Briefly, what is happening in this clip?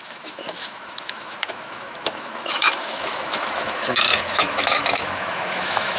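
Hand tools clicking and clinking against the cast metal gearbox casing of a Kobashi rotary tiller as a stuck fastener is worked at, in a few sharp clusters.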